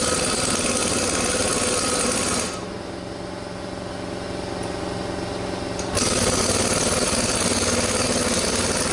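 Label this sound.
air hammer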